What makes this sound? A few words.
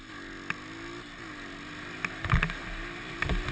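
off-road vehicle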